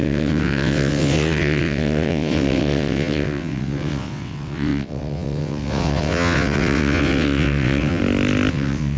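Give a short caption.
Several motocross bikes racing past on a dirt track. Their engines rev hard and drop off again and again as the riders accelerate, shift and back off, one bike after another.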